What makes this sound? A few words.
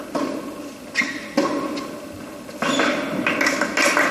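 tennis rally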